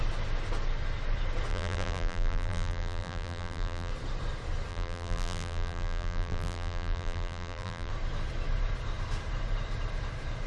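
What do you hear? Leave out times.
Scania R420 truck's diesel engine running steadily as the truck creeps through a tight turn, heard from inside the cab.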